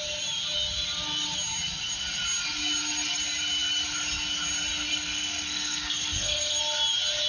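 A CNC router's spindle running and cutting 18 mm PVC board: a steady high whine with cutting hiss. A lower, even hum comes in about two and a half seconds in and fades a little after seven.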